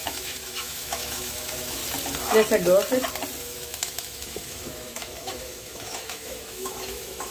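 Capsicum and onion frying in a metal kadhai, a steady sizzle, with a ladle stirring and scraping the pan in small clicks and scrapes. A short wavering call, a voice or a bird, stands out about two and a half seconds in.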